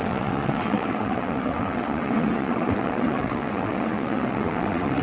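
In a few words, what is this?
scissors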